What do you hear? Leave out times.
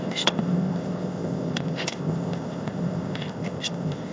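Pieces of sharptail meat searing in a pot on a camp stove: a steady hiss and sizzle, with a few sharp clicks scattered through.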